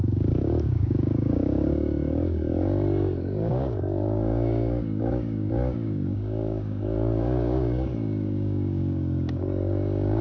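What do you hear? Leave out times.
Dirt bike engine running under load on a trail ride, its revs rising and falling over and over with the throttle.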